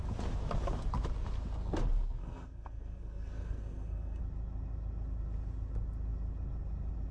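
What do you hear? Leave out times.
Car being driven: a steady low engine and road rumble.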